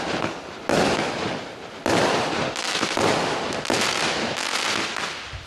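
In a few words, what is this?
fireworks cake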